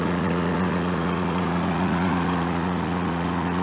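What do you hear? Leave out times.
Rain hissing steadily.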